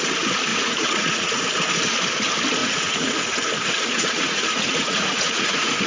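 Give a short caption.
Stream water rushing steadily over rocks, an even, unbroken rush.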